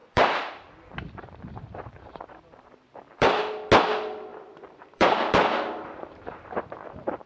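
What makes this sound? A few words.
pistol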